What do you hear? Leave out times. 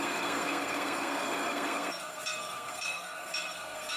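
Diesel engine of a 1954 Baldwin RS-4-TC switcher locomotive running steadily, heard close up at its open engine-compartment doors.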